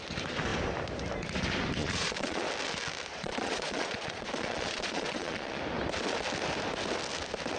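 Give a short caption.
A fireworks display: dense, continuous crackling from many small bursts and crackling stars.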